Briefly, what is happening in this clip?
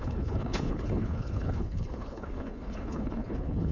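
Mountain bike descending a rough downhill trail: a steady rumble of tyres and wind noise on the action camera's microphone, broken by several sharp knocks as the bike hits bumps.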